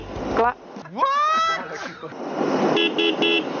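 Royal Enfield Interceptor 650's horn sounded in three short, quick toots near the end.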